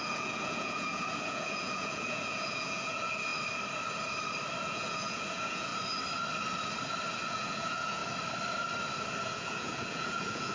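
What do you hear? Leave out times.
A train running past with its steel wheels squealing on the rails: a continuous high-pitched squeal over the rumble, creeping slowly upward in pitch.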